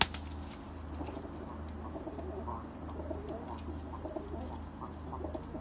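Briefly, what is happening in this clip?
Domestic pigeons in a loft.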